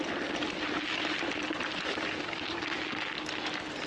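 Mountain bike rolling along a dirt trail: steady tyre noise full of small crackles and ticks from the trail surface under the wheels, with a faint steady hum.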